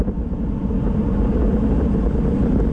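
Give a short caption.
Loud, steady wind rumble on the microphone of a camera mounted on a road bike ridden in a race pack at close to 30 mph.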